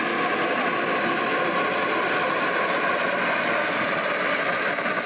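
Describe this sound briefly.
Model jet's small turbine engine starting up and running with a steady high whine.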